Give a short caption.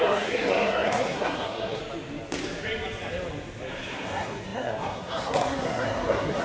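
Dodgeballs being thrown, smacking into players and bouncing on a wooden gym floor in quick, irregular hits, with players' shouts and chatter, echoing in the gymnasium.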